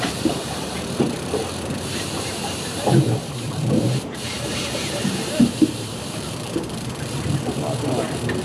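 Steady background noise on an open fishing boat on a river, with a few faint, brief voices.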